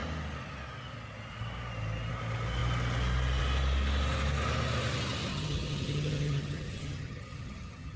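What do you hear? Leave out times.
Kenworth T909 prime mover's diesel engine hauling a loaded semi-trailer, its engine note rising and falling as it pulls away. After a brief rushing swell, the engine drone and tyre noise build as the truck approaches and drives past.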